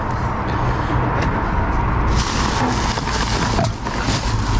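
Clear plastic rubbish bags rustling and crackling as they are shifted about inside a large wheelie bin, with the rustling getting louder and sharper about two seconds in. A steady low rumble runs underneath.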